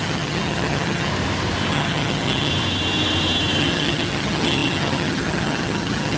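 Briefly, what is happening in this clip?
Steady street traffic noise.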